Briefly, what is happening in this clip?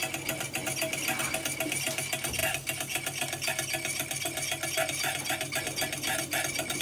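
Small low-temperature-differential Stirling engine running on the heat of a hot mug of tea, its flywheel and linkage making a rapid, even ticking.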